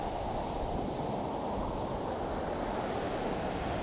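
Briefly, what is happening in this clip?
Ocean surf breaking on a beach, with wind: a steady rushing.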